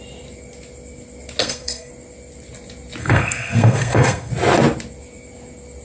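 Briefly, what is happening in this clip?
Knocks and scrapes of a washing machine's plastic control-board housing being handled on a workbench while a desoldered relay is pulled free.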